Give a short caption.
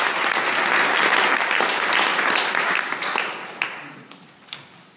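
Audience applauding.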